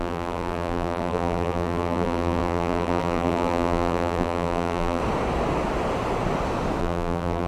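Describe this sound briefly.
Steady wind buffeting the microphone over the wash of surf breaking on a beach.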